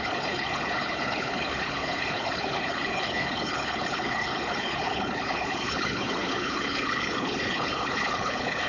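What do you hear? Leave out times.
Truck-mounted borewell drilling rig running steadily: a loud, unbroken engine and air-compressor noise with a steady high whine, as air-blown water and rock slurry gush up out of the bore.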